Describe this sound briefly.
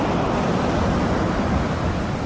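Ocean surf as a steady masking sound bed.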